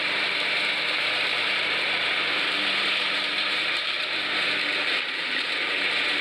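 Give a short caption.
Riding lawn mower running steadily under load, its engine hum mixed with the dense hiss of the mower deck mulching dry fallen leaves.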